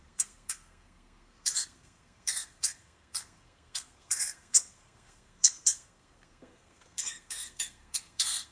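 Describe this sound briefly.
A sequence of three animal sounds.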